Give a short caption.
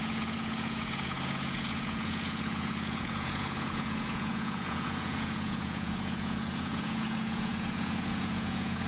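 Chevrolet V8 engine swapped into a Farmall tractor, running steadily near idle as the tractor moves off.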